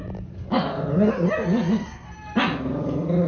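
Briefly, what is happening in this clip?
Two small dogs play-fighting, growling and barking in several bursts, the longest with a wavering pitch.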